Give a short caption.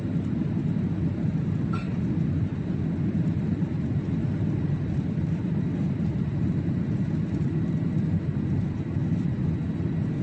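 Boeing 737-800 cabin noise: a steady, loud low rumble of engines and airflow.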